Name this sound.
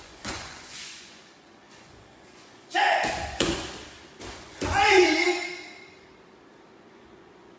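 karate practice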